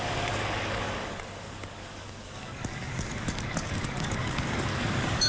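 Busy street sound with crowd chatter, and a city bus engine whose low hum builds and grows louder through the second half. A brief high-pitched squeal comes near the end.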